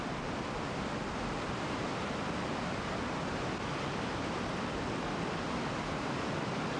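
River rapids rushing steadily: an even, unbroken wash of turbulent white water.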